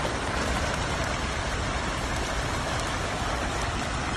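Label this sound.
stream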